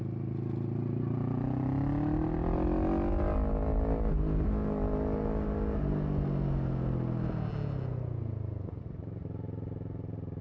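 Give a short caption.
Kawasaki Versys 650's parallel-twin engine under way on a winding road, its revs climbing and falling again and again as the rider accelerates out of bends and rolls off into the next.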